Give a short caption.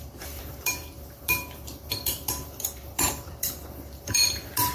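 A metal spoon and chopsticks clinking against a bowl while noodles are eaten.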